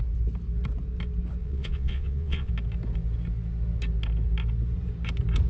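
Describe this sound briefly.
A steady low motor-like hum with a faint held tone above it, and scattered sharp clicks and knocks.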